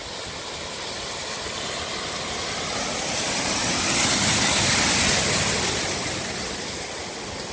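Audi e-tron SUV ploughing through floodwater: a rushing wash of spray and tyre splash that swells as the car comes closer, peaks as it passes about three and a half to four and a half seconds in, then fades as it drives away.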